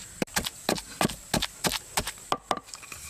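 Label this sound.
knife chopping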